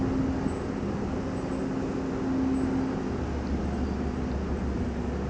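Steady drone of running motor engines, with a low hum and a steady pitched tone in it.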